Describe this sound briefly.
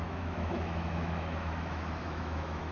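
A vehicle driving along a multi-lane highway: steady engine hum and tyre and road noise.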